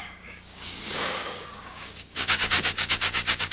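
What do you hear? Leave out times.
A person scratching hard and fast.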